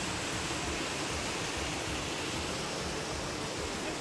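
Steady rushing of a stream's fast-flowing water, loud and even.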